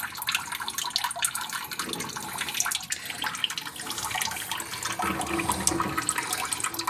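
Water sloshing, trickling and dripping in a partly filled asbestos-cement water tank as a hand moves a corrugated hose through the murky water, with many small splashy ticks.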